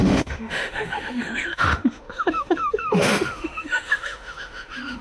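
A person laughing in short, high, wavering bursts, broken by sudden noisy bursts, the loudest at the very start.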